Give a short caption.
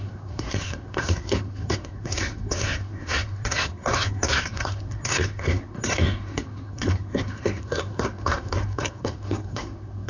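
Fork beating a thick banana cake batter in a stainless steel bowl: a steady run of quick clicks and scrapes of metal on metal mixed with wet stirring.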